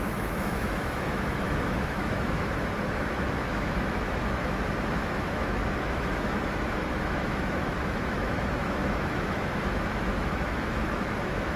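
Steady, loud rushing noise with no knocks or thuds.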